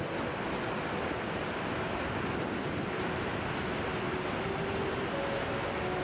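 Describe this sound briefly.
Ocean surf washing up a sandy shore: a loud, steady rush of breaking waves with no pauses.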